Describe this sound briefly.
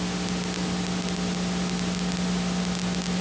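Steady hiss and crackle with a constant low hum, unchanged throughout: the background noise of a silent home-movie transfer, with no sound from the filmed scenes.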